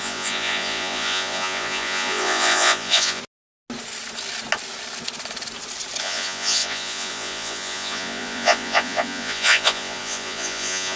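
Small metallic clicks, taps and scrapes of hand tools and engine parts being handled during motorcycle engine assembly, over a faint steady hum. The sound drops out for a moment about three seconds in.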